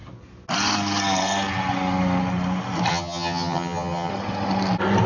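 Countertop blender switched on about half a second in and running steadily, its motor churning frozen açaí pulp, banana and water. A short click comes at the very start.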